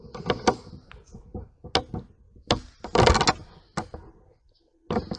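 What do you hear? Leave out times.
Camera and tripod handling noise: a few scattered knocks and thumps with quiet gaps between.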